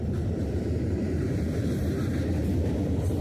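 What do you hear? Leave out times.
Freight cars of a mixed freight train rolling past a grade crossing: covered hoppers, tank cars, boxcars and gondolas.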